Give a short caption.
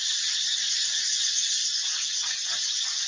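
Steady high-pitched insect chorus, such as cicadas, with faint crackling of dry leaves now and then.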